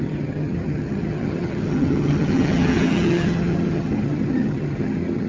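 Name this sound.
vehicle engine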